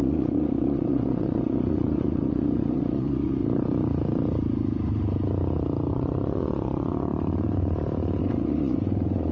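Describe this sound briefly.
Trail motorcycle engine running steadily while being ridden along a rough dirt track, heard from the rider's seat.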